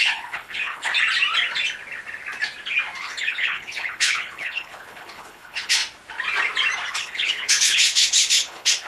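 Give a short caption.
A small flock of budgerigars chirping and chattering, a continuous warble of short chirps and squawks.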